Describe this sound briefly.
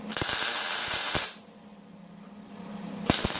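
Eastwood MIG 175 welder laying a row of tack welds.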